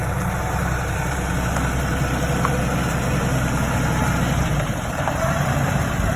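Massey Ferguson compact loader tractor's diesel engine running steadily as the tractor moves with its front bucket raised; the engine note shifts about four and a half seconds in.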